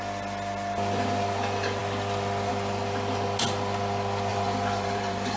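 Beko washing machine humming steadily near the end of its wash program, the hum growing stronger about half a second in, with a single sharp click near the middle.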